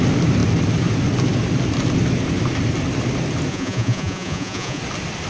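Thunder rumbling low and slowly dying away, over the steady hiss of rain.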